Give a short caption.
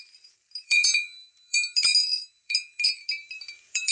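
Homemade crop-guard noisemaker.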